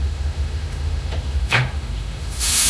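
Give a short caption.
Minced meat for Isfahani beryan sizzling in fat on a wide flat steel pan.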